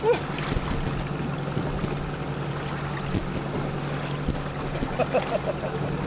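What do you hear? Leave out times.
A fishing boat's outboard engine running steadily at trolling speed.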